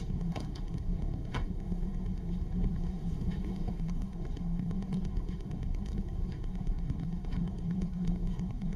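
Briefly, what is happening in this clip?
A steady low hum.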